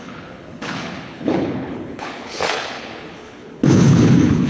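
Armed drill team's coordinated strikes on a gymnasium floor: about five sharp thuds roughly a second apart, each ringing out in the hall, with the loudest and deepest near the end.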